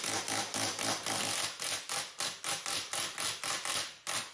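Cordless impact gun with a 19 mm socket hammering on the top nut of a coilover strut, undoing it. It goes in a fast, even rattle of about six strikes a second.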